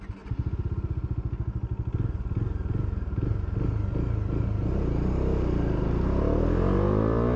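Bajaj Dominar 400's single-cylinder engine under hard acceleration. It opens up with even pulses at low revs, and its pitch climbs steadily as the revs rise, most clearly over the last couple of seconds.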